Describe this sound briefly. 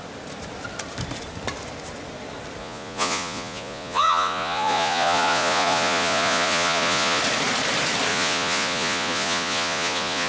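Badminton rally.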